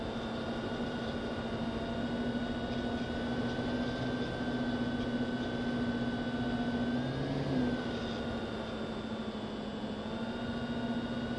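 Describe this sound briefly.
FPV quadcopter's brushless motors and propellers whining steadily, heard from its onboard camera.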